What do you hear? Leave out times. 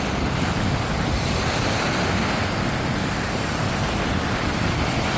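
Small waves washing up and drawing back on a sandy beach, with heavy wind rumble on the microphone.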